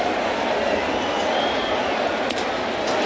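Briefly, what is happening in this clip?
Steady murmur of a stadium crowd.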